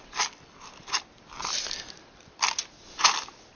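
Potting grit being tipped into the bottom of a cut-down milk carton: a few short crunching clicks and a brief hiss of pouring grit, after a cough at the start.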